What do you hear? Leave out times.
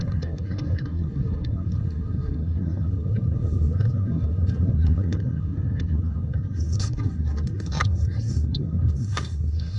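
Road noise inside a moving car.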